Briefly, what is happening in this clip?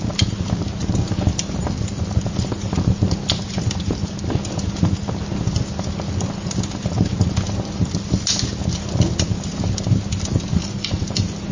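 Wood fire crackling: irregular sharp pops and snaps over a low steady rumble.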